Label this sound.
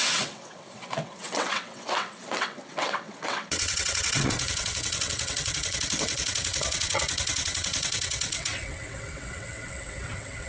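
gas stove igniter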